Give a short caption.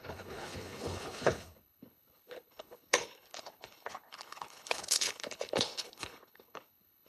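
Rummaging through a box of packaged craft flowers.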